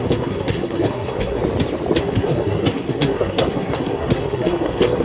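Express passenger train running at speed, heard from beside the coaches: a steady rumble of wheels on rail, with a regular clickety-clack of about three clicks a second as the wheels cross rail joints.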